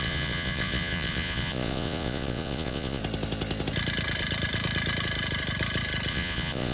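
Two-stroke Stihl chainsaw engine running. In the first part it has a pinging piston slap from a worn piston with a lot of play between skirt and cylinder wall. Partway through, it switches to the same engine with a new OEM top end, running without the pinging.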